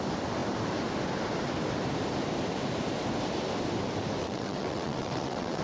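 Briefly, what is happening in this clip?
Ocean surf breaking and washing up a sandy beach.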